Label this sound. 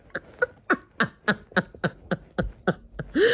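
laughter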